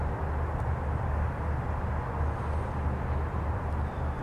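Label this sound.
ambient rumble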